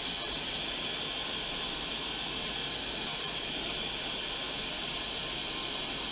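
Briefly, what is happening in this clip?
Six short hissing blasts from a can of compressed air.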